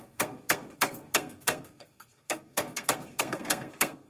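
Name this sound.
hammer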